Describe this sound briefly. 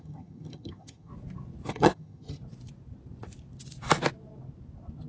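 Makeup products being handled and set into a zippered toiletry bag.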